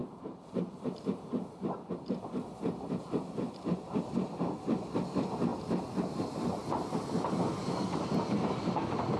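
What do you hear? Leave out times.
Steam locomotive exhaust beats that get faster and louder as the engine works hard, with steam hiss above them.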